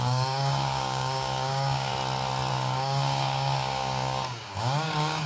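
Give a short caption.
Two-stroke chainsaw run at full throttle, cutting into the trunk of a large elm.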